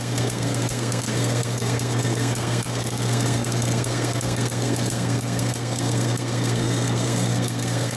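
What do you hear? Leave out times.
Vibratory feeder humming steadily while white wheat kernels rattle along its tray and drop down the chute, a continuous patter of small clicks.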